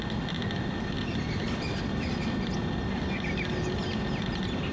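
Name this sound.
birds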